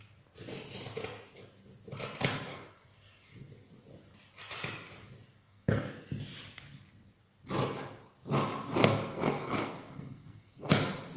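Scissors cutting through fabric: a dozen or so uneven snips, with the cloth rustling and shifting on the table between them.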